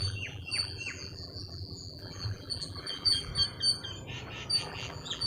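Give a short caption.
Several small birds chirping and singing at once, with quick high calls and a few short falling notes, over a low steady background.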